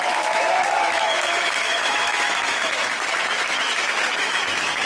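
Audience applauding steadily, a dense patter of many hands clapping, with a few shouts from the crowd mixed in.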